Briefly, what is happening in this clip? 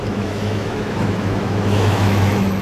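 Steady low rumble of city road traffic.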